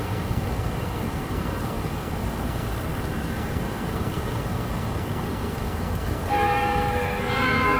Shove Memorial Chapel, Colorado College, N Nevada Ave, Colorado Springs, CO, USA - Shove Chapel on a rainy afternoon
Recorded in front of Shove Memorial Chapel's main (Western) entrance, facing West, using a Zoom H2 recorder.
Rain, cars, emergency vehicle sirens, and bell chiming are all part of the soundscape.
20 April 2018